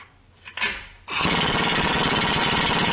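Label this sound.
air hammer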